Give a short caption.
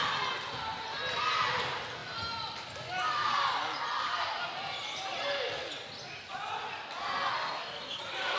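Sounds of an indoor basketball game in a gym: a ball bouncing on the court, with crowd and players' voices calling throughout.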